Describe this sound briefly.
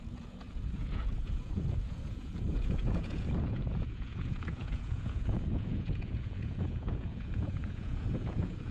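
Wind buffeting the camera's microphone as a mountain bike rolls downhill over a rough dirt and gravel track, with many small knocks and rattles from the bike and tyres on the bumps.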